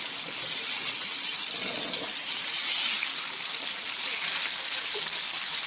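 Battered chicken frying in a pan of hot oil: a steady sizzle that grows a little louder from about halfway.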